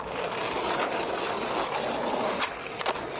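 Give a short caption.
Skateboard wheels rolling hard over concrete, broken by several sharp clacks of the board striking the ground.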